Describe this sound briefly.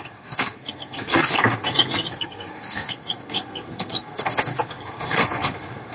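Newly hatched chicks cheeping faintly in short high peeps, mixed with many scattered sharp clicks and taps.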